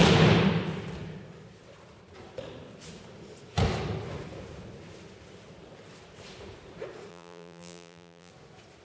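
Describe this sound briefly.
Aikido breakfalls.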